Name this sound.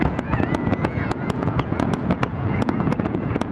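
fireworks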